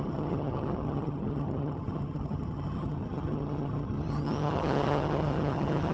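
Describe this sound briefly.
Wind buffeting the on-board keychain camera's microphone on an electric RC foam airplane in flight, mixed with the whine of its electric motor and propeller.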